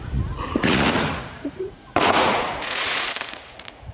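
Consumer fireworks going off: a sudden burst of hissing and crackling about a second in, then another just after two seconds in that slowly fades.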